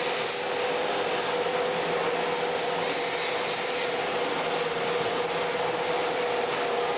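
Machinery on a CRT television production line running: a steady mechanical din with a low hum and a held whine that stops near the end.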